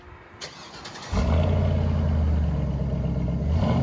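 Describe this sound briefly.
2005 GMC Yukon Denali's 6.0-litre LS V8 idling through a true dual exhaust with a Flowmaster Super 10 muffler, heard at the tailpipe.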